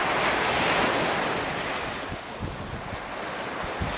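Surf breaking and washing up a sandy beach: the wash swells in the first second, then fades. Wind buffets the microphone, giving a few low thumps in the second half.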